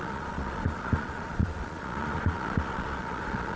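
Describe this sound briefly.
Snowboard riding through powder heard muffled from the rider's own camera: irregular low thumps as the board runs over bumps in the snow, over a faint steady hum.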